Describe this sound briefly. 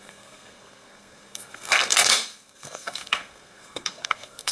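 Small metal hard-drive parts being worked with a screwdriver and handled: scattered sharp clicks and clinks with short metallic scrapes.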